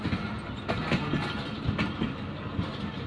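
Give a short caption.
Pak Business Express passenger coaches rolling past on departure, with a steady rumble and repeated clacks of the wheels over the rail joints.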